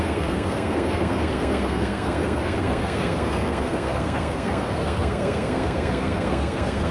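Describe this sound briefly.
Steady heavy rain falling, an even hiss of downpour on wet paving.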